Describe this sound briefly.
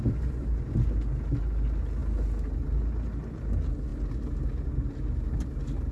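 Land Rover engine and drivetrain heard from inside the cabin, crawling in low-range gearing over soft marsh ground: a low steady rumble.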